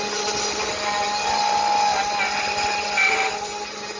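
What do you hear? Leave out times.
CNC router spindle whining as a small carving bit mills a relief into a wooden block, its tones shifting in pitch and loudness as the cutting load changes.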